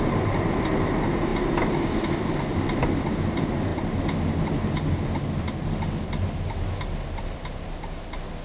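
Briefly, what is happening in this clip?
A 2011 Jeep Patriot's hazard flasher ticking steadily, heard inside the cabin over the low drone of the moving car.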